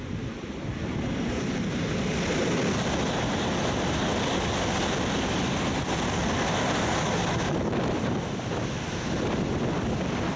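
Tohoku Shinkansen E5-series bullet train passing close at high speed: a loud, steady rush of air and rolling noise that builds about half a second in and holds as the long coupled train sweeps by. Wind buffets the microphone in the train's slipstream.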